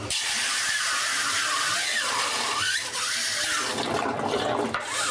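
Dirty insulating oil being drained out of an 11 kV oil-switchgear tank through a hose to an oil truck: a steady hiss and slurp of oil and air going down the hose, with wavering whistle-like tones over it.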